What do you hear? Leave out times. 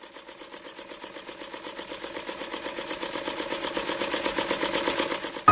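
Sewing machine running, its needle stitching at a rapid, even rhythm and growing steadily louder.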